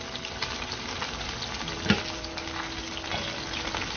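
Floured chicken breast pieces sizzling and crackling as they fry in hot oil in a pot, moved apart with a wooden spatula. A single sharp knock comes about two seconds in.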